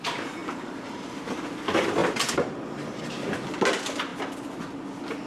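Refrigerator door pulled open, then bottles clinking and rattling as a cardboard drinks case is handled and lifted out, with a sharp knock a little before the end.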